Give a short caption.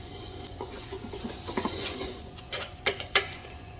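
Ratchet wrench turning a cutter tool that machines the cast aluminium snout of a 5.0 supercharger: faint metallic clicking and scraping.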